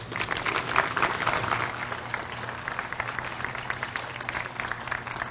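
Audience applauding, densest in the first couple of seconds, then thinning out to scattered individual claps.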